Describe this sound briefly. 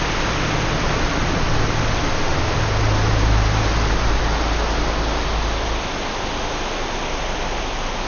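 River water rushing over a low weir, a steady full rushing.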